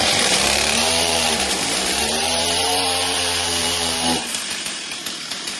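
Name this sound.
chainsaw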